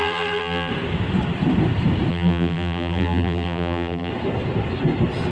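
Passenger train running along the track, heard from inside the carriage: a steady rumble with irregular knocks from the wheels on the rail. A held horn-like tone carries over from just before and stops about half a second in.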